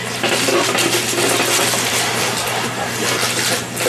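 Rustling, scratchy handling noise as a playing card and a small magic box are worked in the hands, over a faint steady low hum.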